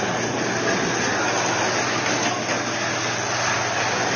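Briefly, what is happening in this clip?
Steady background noise of a busy indoor race venue, a low hum under a hiss.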